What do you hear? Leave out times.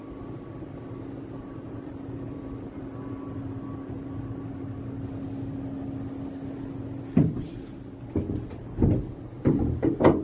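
A steady low hum.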